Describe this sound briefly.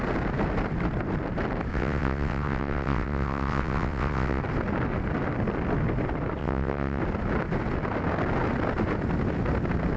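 Steady wind rushing over the microphone, mixed with a low, even rumble of travel along a paved road.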